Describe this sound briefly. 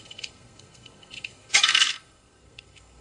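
Small clicks and taps of needle-nose pliers against hard plastic as the pieces of a soap dispenser's peristaltic pump are prised apart.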